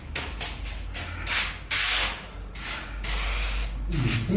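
Cement screed mortar being spread over the floor with a hand tool: a few separate scraping strokes, the longest and loudest about two seconds in.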